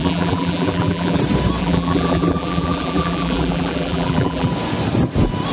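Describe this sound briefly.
Cabin noise inside a moving AC coach bus cruising on a highway: a steady rumble of engine and road noise with a thin, steady whine running through it.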